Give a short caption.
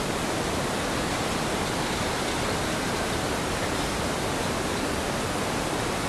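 Steady, even hiss of background noise with no distinct events, the recording's noise floor and open-air ambience, with a faint high steady whine.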